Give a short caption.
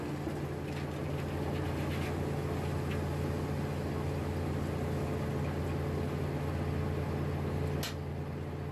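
Foley Belsaw circular sawmill running with a steady low drone.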